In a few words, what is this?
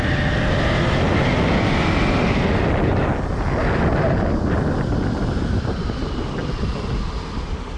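motorcycle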